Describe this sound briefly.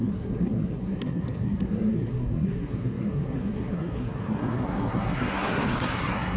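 Steady low rumble of wind and road noise from a road bicycle being ridden along a main road.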